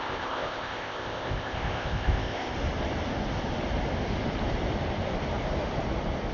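Surf breaking and washing up a sandy beach, a steady noise, with wind buffeting the microphone.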